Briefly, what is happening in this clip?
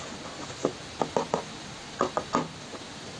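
Small cardboard box of building bricks handled and turned in the hands: fingers tapping and rubbing the cardboard, with irregular clicks and short scuffs and rustles each time the box is turned.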